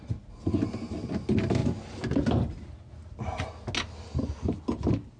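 Loose white plastic sink drain pipes and trap being wiggled and shifted by hand: irregular creaks, scrapes and knocks of plastic on plastic, the loudest about two seconds in.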